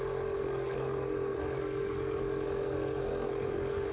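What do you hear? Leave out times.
Honda 2 hp air-cooled four-stroke outboard motor running steadily under way at a constant throttle, pushing a heavily loaded boat.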